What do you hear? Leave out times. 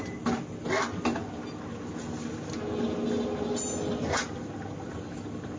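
Electric rebar bending machine at work.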